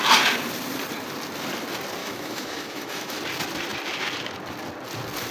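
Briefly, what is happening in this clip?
Dried red beans poured from a plastic bag into an empty clear plastic jar.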